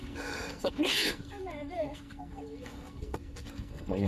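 A person sneezing once, about a second in: a short breathy lead-in, then one loud, sharp burst.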